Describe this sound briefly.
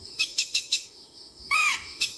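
Bird calls.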